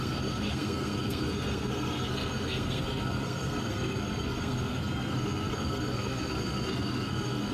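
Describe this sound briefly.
Cessna 340's twin turbocharged six-cylinder Continental piston engines running at low taxi power, a steady drone heard inside the cabin.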